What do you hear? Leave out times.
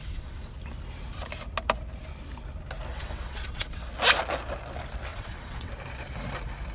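Close-up eating sounds in a car cabin: a man chewing a fast-food burger.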